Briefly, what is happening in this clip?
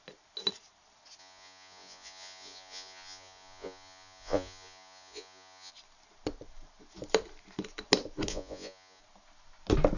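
A hand screwdriver driving small round-head screws into the painted metal housing of a restored ship's light: scattered clicks and scrapes of tool and screws on metal.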